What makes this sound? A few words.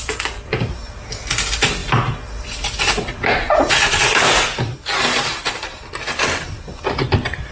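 drill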